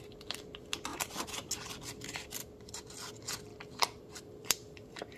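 Paper wrapper of a stick of butter crinkling as it is peeled open: a scatter of small crackles and ticks, with a faint steady hum underneath.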